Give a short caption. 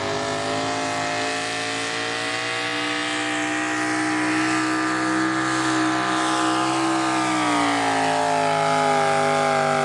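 Pickup truck engines at full throttle pulling a weight-transfer sled. The first truck's engine runs high.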